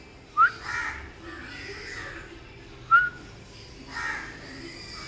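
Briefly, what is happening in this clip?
Crows cawing at intervals.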